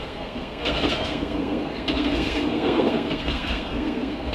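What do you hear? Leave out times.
NOHAB 100 series diesel railbus running along the track.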